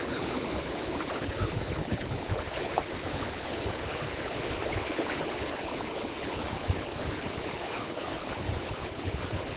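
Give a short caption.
Small waves washing over a shallow sandy shore, a steady rushing hiss, with wind rumbling on the microphone at times.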